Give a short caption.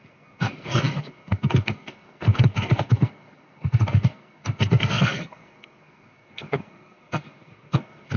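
Computer keyboard being typed on in short runs of key clicks with pauses between them.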